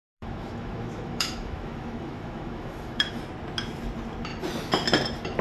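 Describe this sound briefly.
Spoons clinking and scraping against small dishes as fried rice is scooped and tasted: scattered single clinks.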